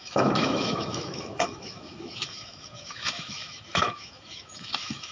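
Lemons being picked by hand from a lemon tree: branches and leaves rustle, with a few sharp clicks or knocks, the loudest about four seconds in.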